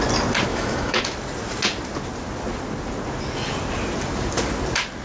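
About five light clicks and knocks, spread out, as a bolt is worked by hand into a bracket on a motorcycle frame.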